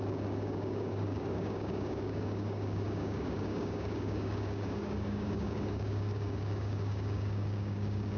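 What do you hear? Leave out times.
De Havilland Canada Dash 8 Q400 turboprop engines and propellers droning, heard from inside the cabin.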